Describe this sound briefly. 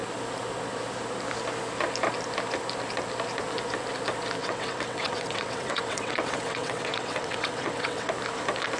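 Cat licking the edge of a George Foreman grill.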